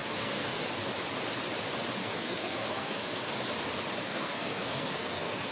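Steady rush of flowing water from a mountain stream, fading in quickly at the start.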